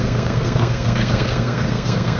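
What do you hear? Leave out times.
Domestic cat purring steadily and faintly, close to the microphone.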